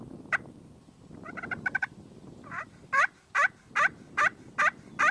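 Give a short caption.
Wild turkey yelping.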